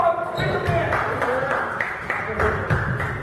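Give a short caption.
A basketball dribbled and bouncing on a hardwood gym floor during a game, under players' and spectators' voices that echo through a large gymnasium.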